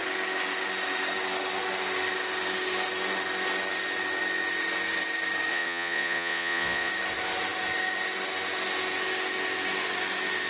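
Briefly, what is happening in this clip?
Electric motor and rotor drive of a Roban Bell 429 scale RC helicopter, powered by two 6S batteries, whining steadily as it sits on the grass with its rotors turning after touchdown.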